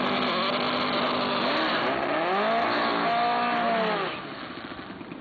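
Volkswagen drag car's engine revving hard at the start line, its pitch swinging up and down several times, then dropping back to a lower, quieter running about four seconds in.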